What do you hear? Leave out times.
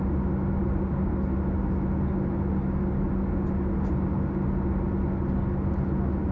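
Cabin noise of a Boeing 737 airliner in flight: the steady drone of engines and airflow, with a constant mid-low hum.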